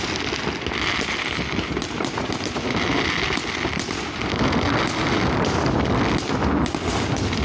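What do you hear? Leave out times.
Fireworks display: a dense, continuous barrage of bangs and crackling from shells bursting.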